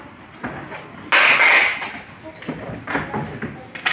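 Packing work on stacked PVC bathroom doors: a loud rasping, tearing burst about one and a half seconds in, then a few lighter knocks and scrapes.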